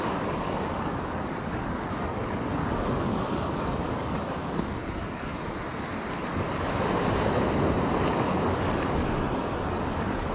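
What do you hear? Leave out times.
Sea waves washing in along the shore, swelling and easing, with wind noise on the microphone.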